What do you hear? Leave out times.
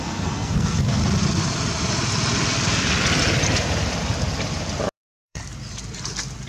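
Steady rumbling outdoor noise, like wind buffeting the microphone, with no animal calls standing out.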